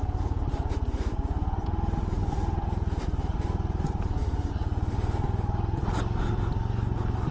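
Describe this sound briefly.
Motorbike engine running steadily while riding over a rough off-road track, under a constant low rumble with scattered clicks and rattles.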